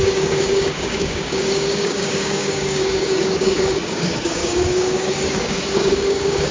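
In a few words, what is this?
ride-on car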